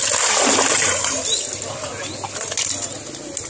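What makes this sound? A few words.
water splash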